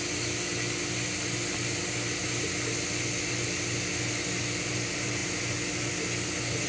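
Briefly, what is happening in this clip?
Steady electrical hum and hiss of aquarium equipment running, a low buzz with several fixed tones.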